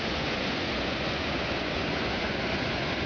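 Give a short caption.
Steady rushing of water spilling over a river weir, an even roar with no breaks.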